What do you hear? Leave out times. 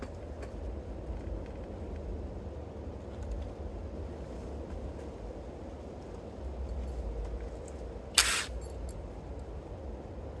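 Cordless driver sinking six-inch HeadLok timber screws into a white oak beam, running in short bursts.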